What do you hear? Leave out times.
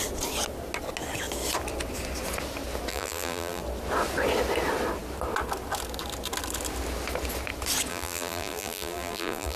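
Plastic Merzy lipstick cases handled close to the microphone.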